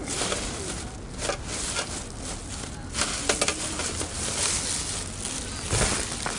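A plastic bag crinkling and rustling as it is handled and packed, with irregular crackles.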